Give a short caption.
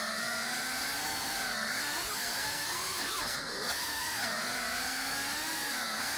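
GEPRC Cinelog 35 cinewhoop's brushless motors and ducted propellers buzzing hard, the pitch sweeping up and down constantly as the throttle changes through flips and rolls.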